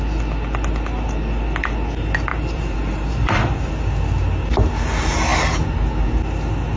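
Kitchen handling sounds: a wooden spoon stirring sauce in a small ceramic bowl, with a few light taps and one sharp clack about three seconds in. A second knock about four and a half seconds in is followed by about a second of scraping rasp.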